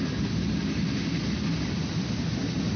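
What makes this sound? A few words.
freight train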